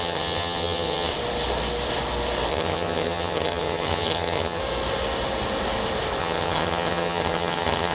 W Arthur Hart St, Fayetteville, AR, USA - Late-night AM and Open Window (WLD2018)
A brief survey of the AM band with the bedroom window open in Fayetteville, Arkansas. A GE clock radio (Model No. 7-4612A) is tuned from 540 to 1600 kHz. Also traffic from Highway 71/Interstate 49, about 200 feet away, and cicadas. For World Listening Day 2018. Recorded via Olympus LS-10 with built-in stereo mics.